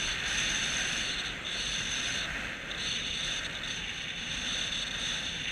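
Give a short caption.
Steady hiss of sliding fast over packed snow on a ski run, with wind rushing over the camera microphone.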